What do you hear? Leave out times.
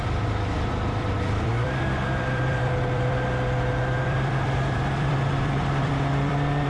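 1979 Scorpion Whip TKX 440 snowmobile's two-stroke engine running under way.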